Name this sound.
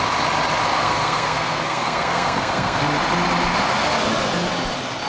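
diesel engine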